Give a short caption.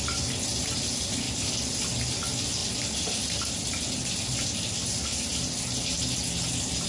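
Steady rush of running water from a bathroom tap, with faint scissor snips through hair now and then.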